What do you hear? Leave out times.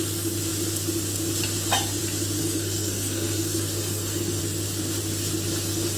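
Onion-paste masala sizzling softly as it fries in oil in a wok, being browned until it turns red, with occasional faint scrapes of a silicone spatula. A steady low hum runs underneath.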